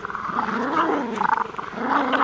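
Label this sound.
dog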